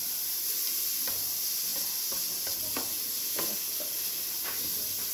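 Chopped onion and garlic sizzling in olive oil in an aluminium pot, with a spatula scraping the pot bottom in irregular strokes as it is stirred.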